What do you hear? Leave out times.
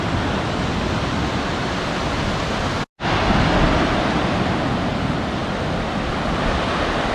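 Ocean surf: small waves breaking and washing up a sandy beach in a steady rush of foam.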